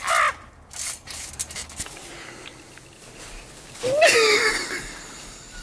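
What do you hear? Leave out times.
A thud as someone lands from a flip off a trampoline, with a short cry right after.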